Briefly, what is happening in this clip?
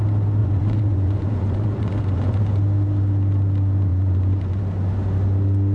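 2010 Mazda 3 with a Corksport dual aftermarket exhaust, heard from inside the cabin while cruising: a steady low engine and exhaust drone. Its pitch shifts up and down a few times.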